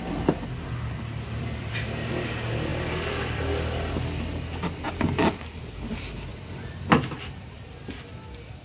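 Cardboard box being turned over and handled: rubbing of cardboard and a few sharp knocks, the loudest about six and a half seconds in, over a low steady rumble that swells and fades in the first half.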